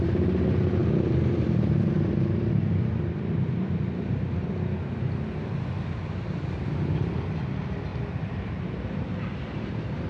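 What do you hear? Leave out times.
A steady stream of motorcycles and cars running across a railway level crossing on a wet road.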